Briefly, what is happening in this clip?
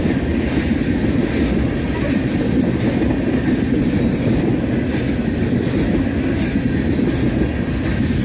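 Freight train tank cars rolling past on the track: a steady rumble with the wheels clicking irregularly over the rail joints.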